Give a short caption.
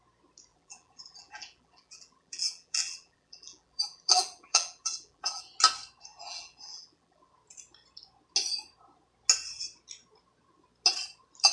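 A metal utensil scraping and clinking against the inside of a small stainless-steel saucepan while eating from it.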